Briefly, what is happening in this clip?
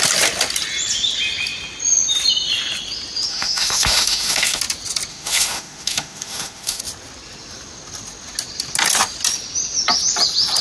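Birds chirping and singing, with scattered short knocks and rustles from thin bamboo stakes being handled and pushed into garden soil.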